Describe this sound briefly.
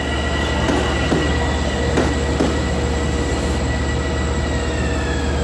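Subway train running past a platform: a steady hum and whine from its motors, with sharp clacks of the wheels over rail joints, several in the first two-thirds.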